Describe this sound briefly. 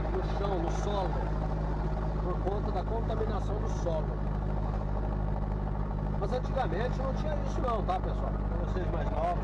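Steady drone of a truck's engine heard inside the cab while cruising, with a man's voice talking over it.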